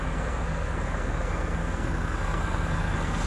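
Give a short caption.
Heavy diesel engines running steadily at idle, from mining heavy equipment, a big bulldozer and a lowboy truck.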